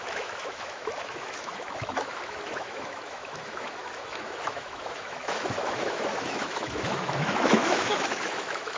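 Shallow river current rushing and gurgling over riffles around a kayak's bow, growing louder about halfway through.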